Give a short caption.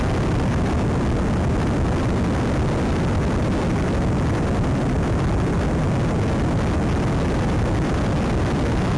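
Wind buffeting an onboard camera's microphone, mixed with tyre and chassis rumble from a small battery-electric Greenpower race car running at speed. It is a loud, steady rushing noise with no engine note.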